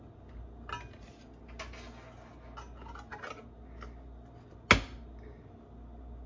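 Handheld can opener working around the rim of a metal can, with small clicks and metal scrapes. One loud, sharp metallic click about four and a half seconds in, just before the cut lid is lifted off.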